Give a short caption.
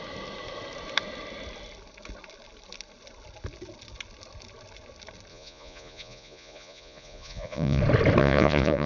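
Scuba regulator breathing underwater: short hissing inhalations alternating with gurgling rushes of exhaled bubbles.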